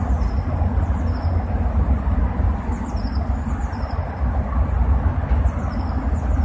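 Steady low outdoor rumble, like wind on the microphone or distant city noise, with faint high chirps of small birds repeating in the background.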